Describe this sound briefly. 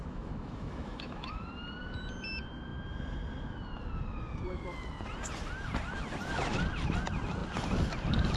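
An emergency vehicle siren: one slow wail that rises, holds and falls away.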